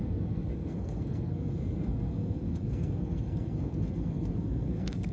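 Airliner cabin noise from a window seat during landing: a steady low rumble of the engines and airflow over the Airbus A320-family jet, with a few faint clicks about four and a half seconds in.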